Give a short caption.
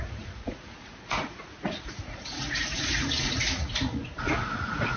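Tap water running into an aluminium pot in a stainless steel sink, with several sharp knocks of the pot against the metal.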